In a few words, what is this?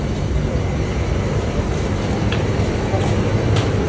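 ambient noise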